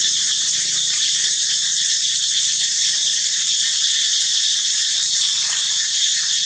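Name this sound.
insects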